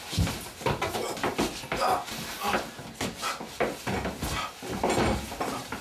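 Irregular knocks and thuds on wood, a dozen or so scattered unevenly, the loudest about five seconds in, as in a scuffle in a wooden room.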